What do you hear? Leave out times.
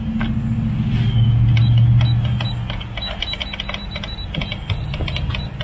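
Rapid run of small clicks from the control-panel buttons of a Newair wine cooler being pressed to set it after repair.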